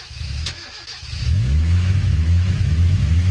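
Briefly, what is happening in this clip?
An engine starting: two sharp clicks.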